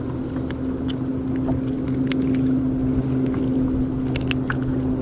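A boat motor running with a steady, even hum, with scattered faint clicks on top of it.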